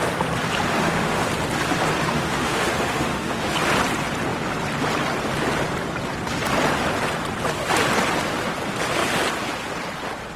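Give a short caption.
Wind and water noise by a lake, swelling and easing in waves over a faint steady low hum.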